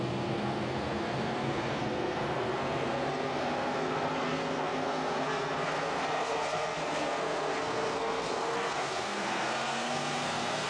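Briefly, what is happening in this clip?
Several 360 dirt modified race cars running hard on a dirt oval track, their V8 engines overlapping, with pitches rising and falling as they lap.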